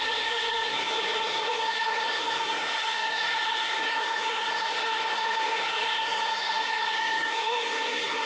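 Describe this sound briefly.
Benchtop thickness planer running steadily, its motor giving a constant whine over a rushing noise as boards are fed through.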